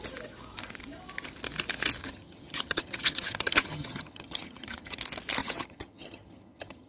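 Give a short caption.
KitKat chocolate bar wrapper being torn and peeled open by hand, in a run of sharp crinkling and tearing crackles.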